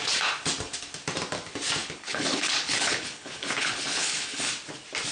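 Brown paper pattern rustling and crinkling in irregular spurts as it is folded to close a dart and pressed flat by hand.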